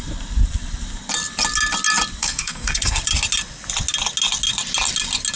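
A metal spoon clinking rapidly and irregularly against the side of a container while stirring a stock cube into hot water, with a brief ringing tone about a second in.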